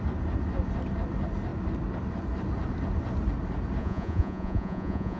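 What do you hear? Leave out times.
Steady low outdoor rumble with no distinct events: a broad haze of noise, strongest in the low range, with faint steady hum tones above it.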